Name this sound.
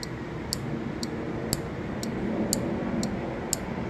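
relay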